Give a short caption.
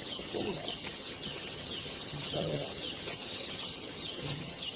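Insect chorus.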